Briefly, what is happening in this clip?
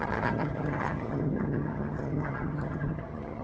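Ride-on 5-inch gauge Whitcomb model locomotive running along its garden track: a steady rumble of the train and its steel wheels on the rails.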